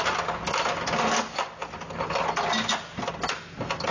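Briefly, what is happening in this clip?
Small metallic clinks and rattles of steel fish wires and bolt hardware against the vehicle's frame rail and a steel trailer hitch as the hitch is raised and the wires are drawn tight. They come in several short clusters over a steady low hum.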